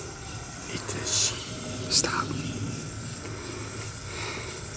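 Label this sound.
footsteps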